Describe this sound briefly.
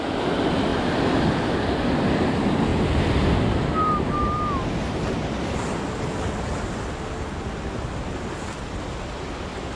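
Ocean surf breaking and washing on a rocky shore in a heavy swell, with wind buffeting the microphone.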